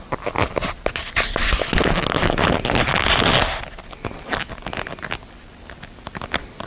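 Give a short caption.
Handling noise from a handheld camera: scattered clicks and rubbing.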